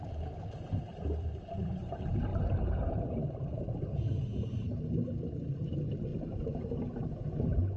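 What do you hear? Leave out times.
Scuba diver breathing through a regulator, heard underwater.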